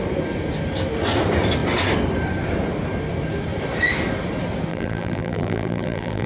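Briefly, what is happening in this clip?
Tasrail container freight wagons rolling past at a level crossing: a steady low rumble of wheels on rail.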